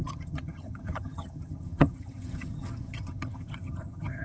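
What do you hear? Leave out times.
Young foal slurping and chewing wet mash from a plastic feed bucket: irregular wet smacks and clicks.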